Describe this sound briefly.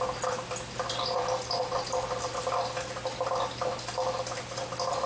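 Water trickling and dripping as a gooseneck kettle pours a thin, steady stream into a Yama Silverton pour-over coffee dripper, with brewed coffee draining through the dripper's valve into the glass server below. Many small drip ticks run over a soft, continuous splashing.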